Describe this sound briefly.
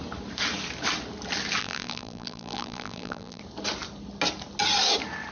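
A spatula stirring thick stew in a metal wok, scraping and knocking irregularly against the pan's sides and bottom.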